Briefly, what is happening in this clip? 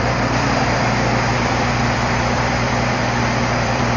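Road traffic at a busy intersection: a steady engine drone under a wash of road noise.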